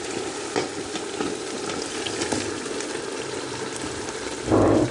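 Chicken curry frying in a pot, a steady sizzle with a few sharp utensil clicks and a short, louder burst of noise near the end.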